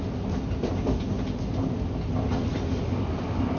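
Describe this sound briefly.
Cab of a Newag Impuls electric multiple unit running into a station: a steady running rumble with the hum of the traction equipment.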